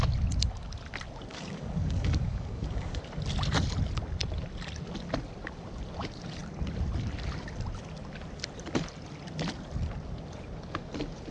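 Sea water lapping and slapping against the hull of an inflatable boat, with gusts of wind rumbling on the microphone and scattered short, sharp clicks and ticks.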